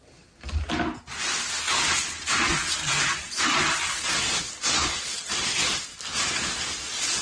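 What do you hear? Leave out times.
Puffed rice poured into hot syrup in a wok.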